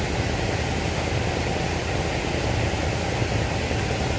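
Steady, even rushing noise with no separate events in it.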